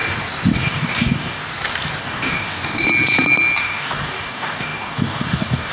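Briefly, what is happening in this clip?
Microphone being handled at its stand.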